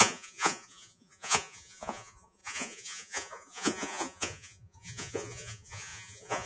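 A cardboard parcel being opened: a knife slitting the packing tape, then the cardboard and yellow plastic wrapping torn and crinkled by hand, in a string of sharp, irregular rips and crackles.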